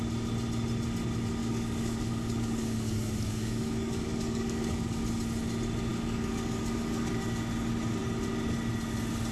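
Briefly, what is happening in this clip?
Combine harvester running steadily under load, a constant low mechanical drone with a steady hum.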